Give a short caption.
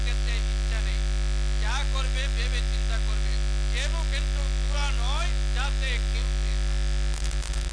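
Loud, steady electrical mains hum picked up by the stage sound system.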